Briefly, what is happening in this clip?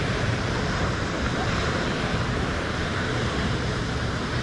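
Ocean surf washing onto the beach, with wind rumbling on the microphone.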